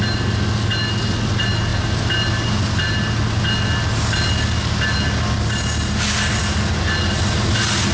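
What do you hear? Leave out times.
BNSF diesel-electric locomotives pulling a train slowly past at close range, their engines a steady low drone that grows slightly louder as they come alongside.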